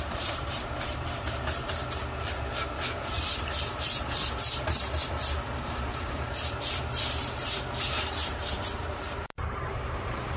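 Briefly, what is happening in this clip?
A flat paintbrush swishes varnish along wooden rails in quick, repeated back-and-forth strokes.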